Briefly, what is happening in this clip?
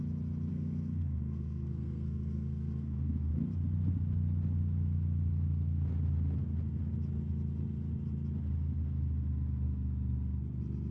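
2021 Triumph Speed Twin 1200's parallel-twin engine running through British Customs Turnout exhaust tips while under way.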